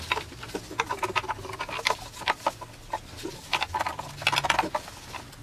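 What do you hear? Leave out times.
Metal coolant pipe being wiggled and tugged in its O-ring-sealed socket on the oil cooler: irregular small clicks, taps and creaks as it works loose.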